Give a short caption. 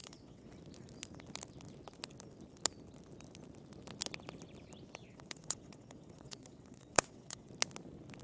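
Wood fire crackling in a fireplace: irregular sharp pops and snaps over a low steady rush.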